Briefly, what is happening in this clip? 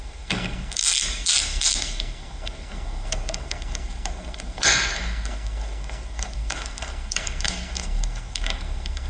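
Hand ratchet clicking in runs as the hex bolt of a motorcycle handlebar's bar-end weight is turned out.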